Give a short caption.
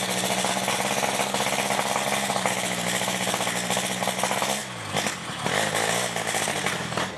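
A Polaris side-by-side's motor running hard at a steady high pitch while the machine works in a deep mud pit.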